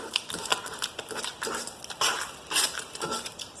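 Ripe bananas and peanut butter being mashed and stirred in a stainless steel bowl: irregular soft squishing strokes with the utensil scraping the metal.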